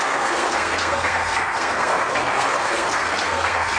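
A small group of people applauding, steady clapping throughout.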